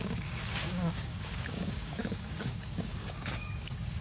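Macaques feeding on fruit: a scatter of short clicks and smacks from chewing and handling fruit, with a few brief chirping calls, over a steady high-pitched insect drone.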